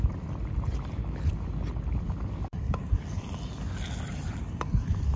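Wind rumbling on the microphone, with a wooden spatula scraping and stirring chopped onions in a clay handi over a wood fire in the second half, and a few light clicks.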